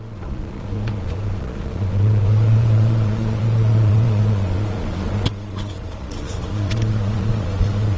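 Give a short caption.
A lawn mower engine running steadily, a low drone that swells and fades slowly as the mower moves about. The drone drops out briefly with a click a few times.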